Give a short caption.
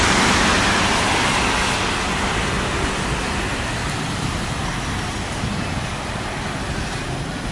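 Twin-engine jet cargo plane at takeoff thrust: a loud, steady jet-engine noise through the takeoff roll and lift-off.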